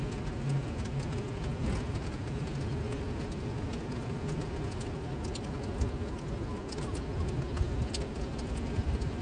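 Steady rain falling into standing water on paving, a constant patter with many individual drops ticking sharply, over a low steady rumble.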